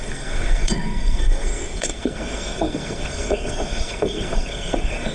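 Metal clink with a short ring about half a second in, as the moka pot and enamel mug are handled, then a sharper knock a second later, followed by a run of lighter knocks.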